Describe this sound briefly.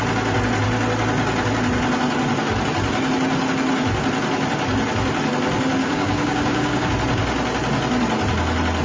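Golden Flying Horse multi-head computerized embroidery machine running, its needles stitching a logo into a fabric patch with a steady mechanical clatter. Its low drone shifts a few times.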